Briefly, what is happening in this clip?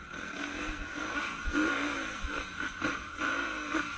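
2016 Honda CRF250R's single-cylinder four-stroke engine revving up and down repeatedly as the dirt bike is ridden along a rough trail, heard close up from a camera on the bike.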